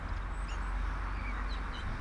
Blackbird and Siren, Altitude, Brussels - Blacbird and Siren, Altitude 100, Brussels
Blackbird and Siren, Altitude 100, Brussels. Merle et Sirène à l'Altitude 100.
Forest, Belgium, 27 January 2009